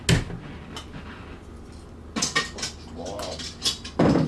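Metal ladle clinking against the Instant Pot's stainless steel inner pot and a bowl while the cooking juice is ladled out: a run of short, sharp clinks, the loudest near the end.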